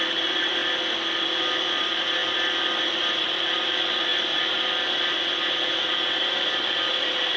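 Russell Liquid Solid Separator running: a steady mechanical hum with a constant high-pitched whine.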